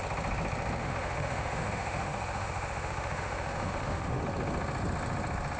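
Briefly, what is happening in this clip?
Small Kirloskar engine-driven high-pressure sprayer pump running steadily at a constant speed, feeding the hose and spray gun.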